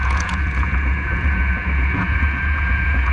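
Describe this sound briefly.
Mach 2 foiling Moth sailing fast on its foils: wind buffeting the boat-mounted camera and water rushing past, with a steady high whistle running through it.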